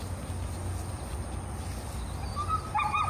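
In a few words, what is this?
puppy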